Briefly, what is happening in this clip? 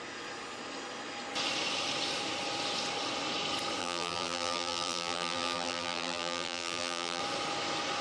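Boeing 777 freighter's GE90 turbofan engines running at taxi power.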